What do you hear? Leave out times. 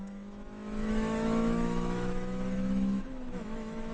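Rally car's engine heard from inside the cabin, running hard at full throttle along the stage: its pitch climbs and drops back at each gear change, several times over.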